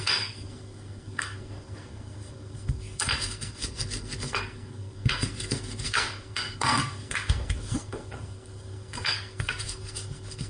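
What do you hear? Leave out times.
Metal rolling pin rolling out a round of dough on a granite countertop, clicking and knocking against the stone in short bursts of strokes with brief pauses between. A steady low hum runs underneath.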